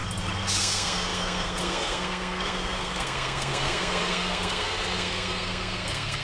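City bus on the move: a sharp air-brake hiss about half a second in that fades out, over steady engine and road noise, with a low bass line stepping between notes underneath.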